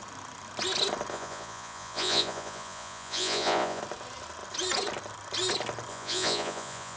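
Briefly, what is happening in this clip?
Hitec RC servos on a 6.6-volt A123 pack driving a model plane's rudder.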